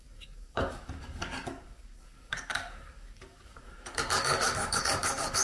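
Small mill file scraping across the freshly sawn end of a model rail held in a wooden jig, deburring the cut. A knock and a few separate strokes come first, then quick, steady back-and-forth filing for the last part.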